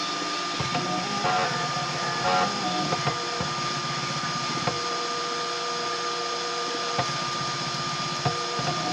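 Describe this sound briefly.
A homemade 3D printer is printing, its stepper motors whining in tones that change pitch with each move of the head, with frequent short ticks and a steady high tone underneath.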